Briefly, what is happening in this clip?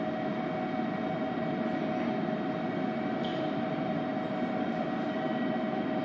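Railway platform ambience: a train standing at the platform hums steadily.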